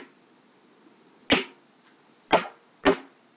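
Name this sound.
bleach jug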